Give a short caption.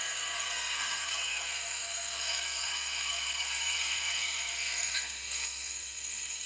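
A steady high-pitched mechanical whine with several fixed tones runs throughout.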